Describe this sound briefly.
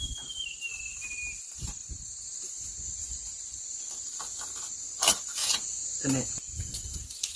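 Irregular clicks, scrapes and crackles of a shattered windshield being worked free from a backhoe cab's rubber seal with a hand tool.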